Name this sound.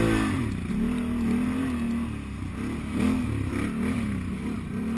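ATV engine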